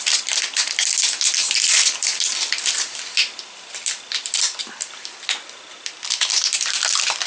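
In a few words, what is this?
candy wrapper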